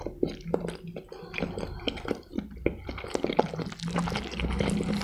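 Close-miked chewing of a mouthful of hard-boiled egg: soft wet mouth clicks and smacks, getting busier in the last couple of seconds.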